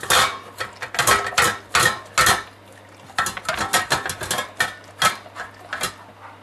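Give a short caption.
A cat eating from a stainless steel bowl held in a wire stand: irregular metallic clinks and rattles of the bowl, in clusters.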